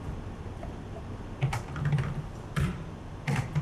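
Keystrokes on a computer keyboard as a passphrase is typed in: about six separate key clicks, starting after a quiet second and a half.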